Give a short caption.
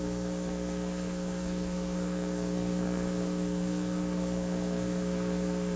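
Steady electrical mains hum, a buzzy stack of unchanging tones, over faint hiss.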